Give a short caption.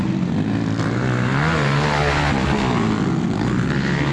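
Motocross motorcycles racing on a dirt track, engines revving, the pitch climbing and dropping again and again as they accelerate and shift.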